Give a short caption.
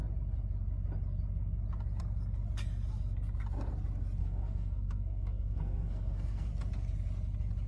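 A 1972 Dodge Charger's engine running steadily, heard from inside the cabin as a loud, even low rumble with no revving.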